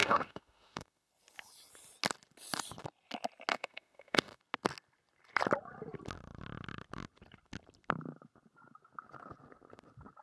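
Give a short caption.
Waterproof camera's microphone underwater in a swimming pool: muffled underwater gurgling and rushing, broken by short silences and sharp knocks as the camera moves in and out of the water.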